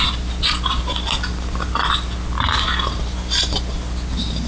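Pages of a large hardcover art book being turned by hand: a series of short paper rustles and flaps, about six of them, fading out over the last couple of seconds.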